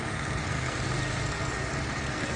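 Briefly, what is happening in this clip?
Mitsubishi Mirage's three-cylinder engine idling steadily with the air-conditioning compressor engaged, a faint steady high whine running over the engine hum.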